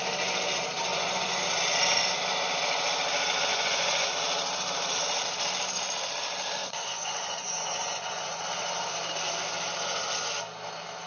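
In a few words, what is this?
band saw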